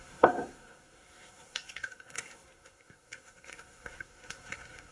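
Light clicks and small clinks of glassware being handled on a kitchen counter, with one short, louder knock about half a second in.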